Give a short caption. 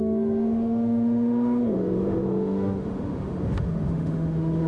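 Ferrari California T's 3.8-litre twin-turbo V8 pulling under acceleration, its pitch climbing slowly.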